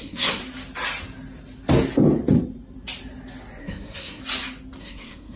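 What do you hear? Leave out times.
Kitchen handling noises: light rustles and scrapes.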